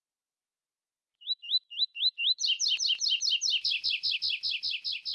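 Male double-collared seedeater (coleiro) singing: a few short rising notes, then a fast run of repeated chirped notes lasting about three seconds.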